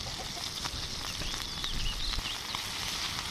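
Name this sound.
frying food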